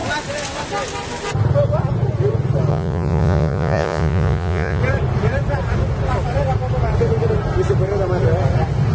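Outdoor crowd noise and voices, cut off about a second in by a steady low engine drone inside a truck's cab, with people talking over it.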